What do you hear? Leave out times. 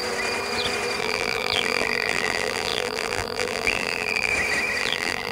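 Bees buzzing.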